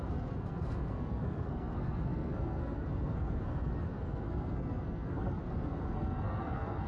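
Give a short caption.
Kintetsu Kyoto Line express train running at speed, heard from behind the driver's cab: a steady low rumble of wheels on rail and running gear, with a few faint clicks.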